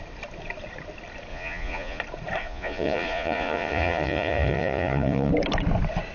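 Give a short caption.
Water splashing and sloshing as swimmers move through the water, picked up by a GoPro in its waterproof housing.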